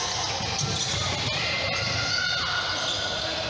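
Basketball game play on a hardwood gym floor: a basketball bouncing, sneakers squeaking and players' voices in a large hall.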